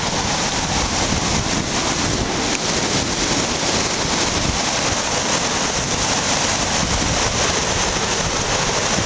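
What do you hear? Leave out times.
Floodwater of a swollen creek rushing and churning in white-water rapids past a low concrete bridge.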